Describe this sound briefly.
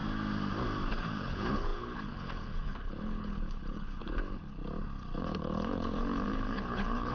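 Dirt bike engine revving up and down through the gears as it is ridden hard along a rough dirt trail.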